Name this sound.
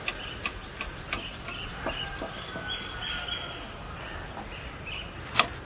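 knife chopping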